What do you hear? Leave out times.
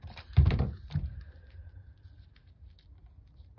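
Crackly paper and tissue paper being handled on a craft table: scattered soft rustles and crinkles.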